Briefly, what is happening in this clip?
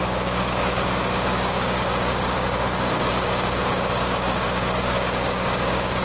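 Perkins four-cylinder diesel engine of an FG Wilson 40 kW generator set running steadily at constant speed.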